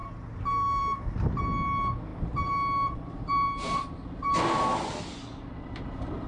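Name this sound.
tow truck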